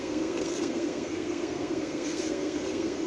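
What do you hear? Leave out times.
TIG welding arc on steel at about 100 amps, a steady hum and hiss with scattered sharp crackles as it throws sparks. The welder puts the sparks down to his torch angle being too low.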